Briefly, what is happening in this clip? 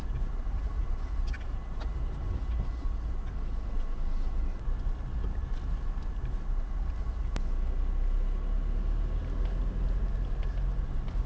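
Steady low rumble of a car's cabin while driving on a dirt road.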